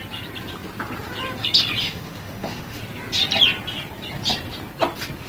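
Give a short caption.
Desi hens clucking and chicks cheeping, in scattered short calls.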